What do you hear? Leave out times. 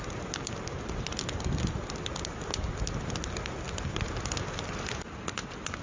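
Wood campfire of sticks and split logs crackling.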